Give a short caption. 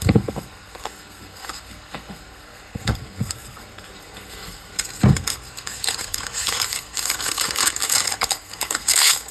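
Clear cellophane (OPP) packing bags crinkling in the hands as they are opened and handled, with stretches of peeling, tearing-like rustle from the adhesive strips. A few sharp snaps and taps stand out.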